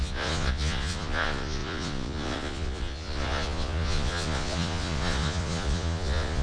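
Skis scraping over packed snow in a quick series of turns, each turn a short hiss. Wind rumbles on the microphone throughout.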